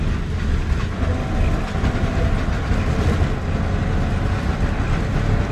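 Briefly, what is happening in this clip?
LAZ-42021 intercity bus under way, heard from inside the passenger cabin: a steady engine drone with deep road and body rumble.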